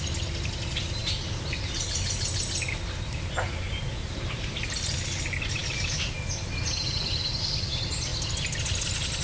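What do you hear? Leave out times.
Distant small songbirds singing in several bursts of high, buzzy trills.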